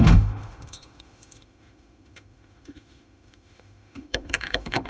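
A door pulled shut by its lever handle with a single thud just after the start, then, after a quiet pause, keys jangling and clicking as a key is worked in the door's lock near the end.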